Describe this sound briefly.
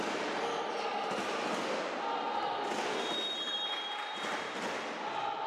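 Volleyball being played in a sports hall: the ball is struck and bounces, and players call out.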